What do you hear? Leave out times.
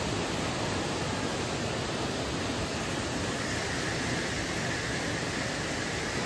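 Parvati River rushing steadily in fast, churning white water: a loud, even roar of a swollen mountain river.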